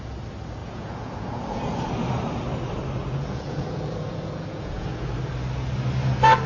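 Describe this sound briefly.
Street traffic.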